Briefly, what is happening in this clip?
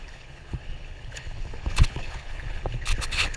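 Kayak paddle strokes and water splashing and lapping along the hull of a folding sea kayak, with a steady low rumble of wind on the microphone. Scattered small splashes.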